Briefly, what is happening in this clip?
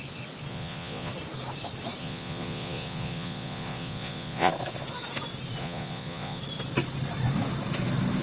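Steady high-pitched insect chirring from crickets or cicadas.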